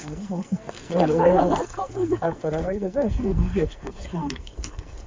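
Several people talking, not clearly picked out, with scattered short clicks and scuffs of footsteps on a gravelly path.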